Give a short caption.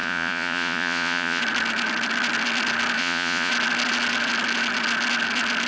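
Wheels of a dog-pulled rig rolling on a tarmac path with a steady whir.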